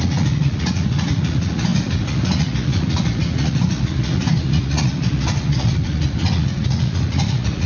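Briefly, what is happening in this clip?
Motorcycle engine idling steadily: a continuous low rumble with no revving.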